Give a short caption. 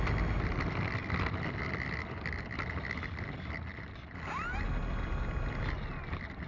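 The brushless electric motor and propeller of an E-flite Turbo Timber Evolution RC plane whirring as it taxis on the ground, the pitch sweeping up with short bursts of throttle a few times, over a low rumble.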